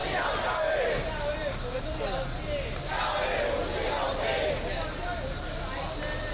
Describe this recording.
In the corner of the road, Protest march, Traffic Sound